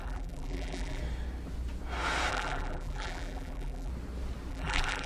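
A person breathing audibly: three long, breathy breaths about three seconds apart, over a low steady hum.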